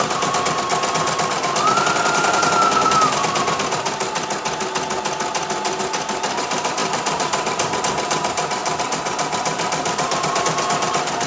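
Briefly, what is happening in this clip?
CNY E900 portable embroidery machine stitching a design.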